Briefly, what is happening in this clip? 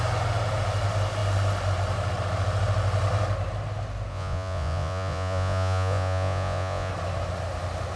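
Heavy diesel engine working, its sound swelling under load several times and easing back in between.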